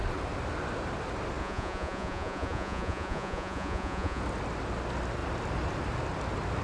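Steady rush of a shallow, fast river flowing over cobbles and around the wader's legs, an even noise without breaks.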